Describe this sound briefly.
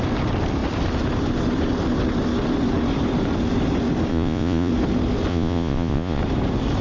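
Racing go-kart engine running hard at speed, its pitch shifting as the throttle comes and goes, with wind buffeting the onboard microphone.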